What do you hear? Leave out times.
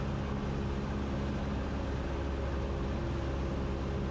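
Cessna 172's piston engine and propeller droning steadily in flight, heard from the cockpit.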